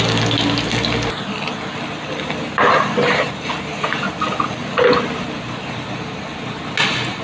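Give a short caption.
Chopped garlic sizzling in hot oil in a nonstick frying pan while a wooden spatula stirs it, scraping and clicking against the pan.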